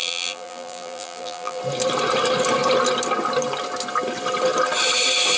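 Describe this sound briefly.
Underwater sound of a scuba diver breathing: two hissing inhalations through the regulator with a stretch of exhaled bubbles between them, over a faint steady tone.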